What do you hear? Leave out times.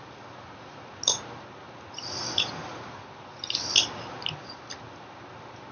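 Mostly quiet room with a few faint clicks and two short scrapes of a fork against a plate.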